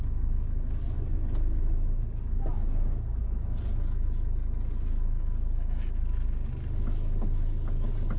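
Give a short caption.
Mahindra Scorpio SUV's engine running as it rolls slowly, heard from inside the cabin: a steady low rumble with scattered light clicks.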